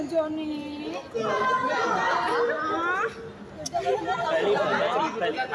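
Mostly speech: a voice speaking lines in a large hall, with several voices overlapping from about one and a half to three and a half seconds in.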